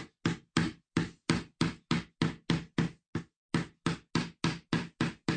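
Rapid light tapping, about three to four even taps a second, driving a thin blade further in under the glued fretboard of an Epiphone Les Paul neck to prise it off. The taps stop just at the end.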